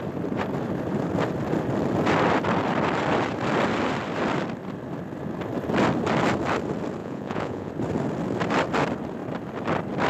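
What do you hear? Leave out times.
Wind rushing and buffeting over the microphone of a camera riding on a moving Lambretta scooter, in uneven surges and thumps.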